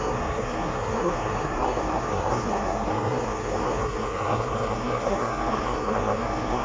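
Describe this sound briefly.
Docklands Light Railway B07 stock train running, heard from inside the car: a steady rumble and rush of the wheels on the track.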